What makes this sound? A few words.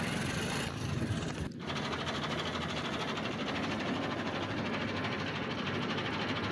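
engine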